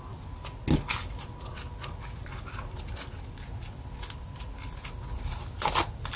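Hands kneading and stretching sticky slime coloured red with makeup and flecked with glitter: soft wet clicks and pops, one loud pop about half a second in and a quick run of crackly pops around six seconds.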